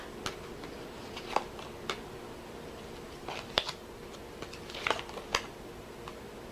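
Scattered light clicks and taps of cards being handled, about a dozen short ticks spread irregularly, over a faint steady hum.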